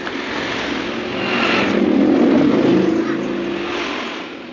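A passing engine, swelling to its loudest about halfway through and then fading away.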